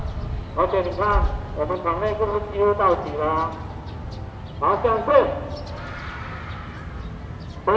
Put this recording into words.
Teacher making student in line 放學老師整隊聲